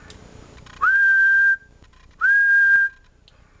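A man whistling two steady high notes, each under a second long and starting with a quick upward slide, into the microphone of an Icom IC-7000 transceiver. The whistle stands in for a tone generator, giving the upper-sideband transmitter a signal so that its power output can be read.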